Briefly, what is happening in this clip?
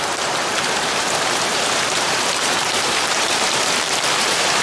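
Steady rain falling.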